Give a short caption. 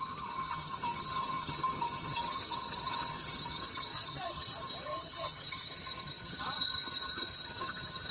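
Sugarcane-laden bullock carts going by, the bullocks' neck bells ringing over the rumble of the carts.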